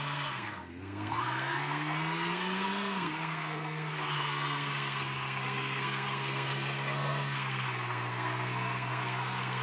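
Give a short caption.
BMW E36 drift car held at high revs with its tyres spinning and squealing. The revs drop and climb again several times.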